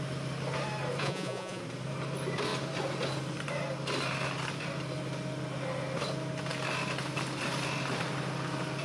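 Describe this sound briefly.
Hitachi crawler excavator's diesel engine running steadily.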